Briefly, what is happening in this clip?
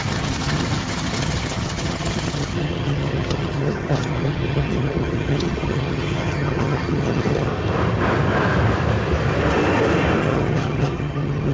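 Passenger train running on the track: a steady rumble.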